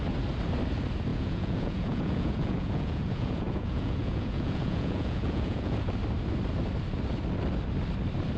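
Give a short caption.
Steady road and wind noise from a car cruising on an expressway, with wind rumbling on the microphone.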